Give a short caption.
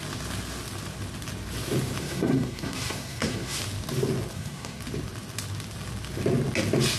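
Minced pork cooking in coconut milk and red curry paste in a non-stick wok, sizzling with a steady hiss while a spatula scrapes and knocks against the pan as it is stirred.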